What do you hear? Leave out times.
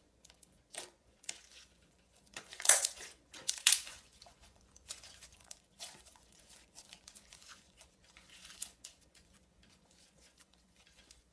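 White slime being squeezed, folded and stretched by hand, giving irregular short crackling pops and clicks.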